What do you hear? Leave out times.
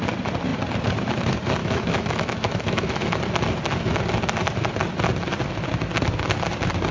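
Fireworks display.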